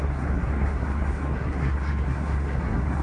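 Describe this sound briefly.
Airbus A320 passenger-cabin noise in cruise: a steady low roar of engines and airflow.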